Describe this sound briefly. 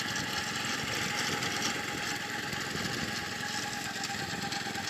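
Merry Tiller rotary mower's small engine running steadily while mowing grass.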